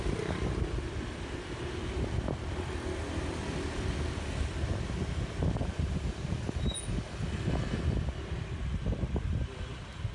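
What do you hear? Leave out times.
Motorbike running steadily while riding along a town street, with the noise of passing traffic and an irregular low rumble throughout.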